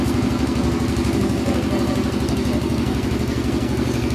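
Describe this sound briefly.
An engine idling with a steady, even drone.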